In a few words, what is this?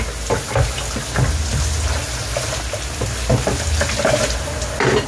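frying food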